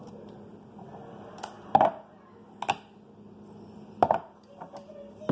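A knife chopping pieces of chocolate candy: a handful of sharp, irregular knocks as the blade hits the surface beneath, the loudest about two seconds in.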